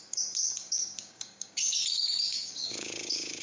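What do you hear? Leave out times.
Lutino rosy-faced lovebird chattering: rapid runs of short, high, sharp chirps in clusters.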